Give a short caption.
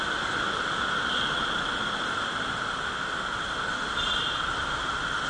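Motorcycle riding through slow traffic.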